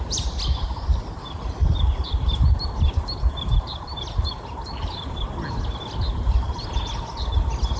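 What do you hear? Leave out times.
Several wild birds chirping and calling in forest.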